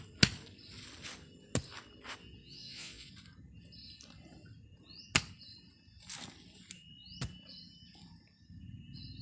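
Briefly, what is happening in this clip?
A hoe chopping into garden soil, digging up clods: a handful of sharp strikes spread irregularly, with the scrape and crumble of dirt between them. Birds chirp throughout.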